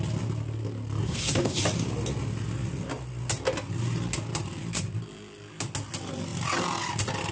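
Two Beyblade Burst QuadStrike tops, Fierce Bazalisk and Hydra Kerbeus, spinning in a plastic stadium, making a steady whirring scrape on the floor. Sharp clicks break in several times as they clash.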